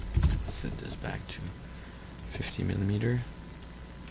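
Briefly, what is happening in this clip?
Scattered, irregular computer keyboard keystrokes and mouse clicks.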